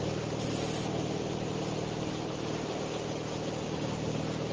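Motorboat's engine running steadily at towing speed, over the continuous rush of churning wake water.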